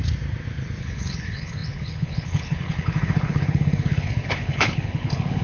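A motorcycle engine running on the road, growing louder toward the middle and then easing off, with a few short high chirps a second or two in and two sharp clicks near the end.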